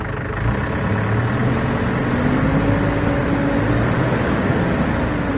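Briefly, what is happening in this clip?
Bucher CityCat 5000 street sweeper's engine running steadily.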